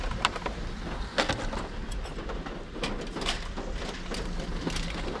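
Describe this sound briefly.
Thin-sliced meat sizzling on a foil-lined pan over a portable gas canister stove, with sharp clicks and taps of chopsticks against the plastic tray and pan and the crinkle of foil.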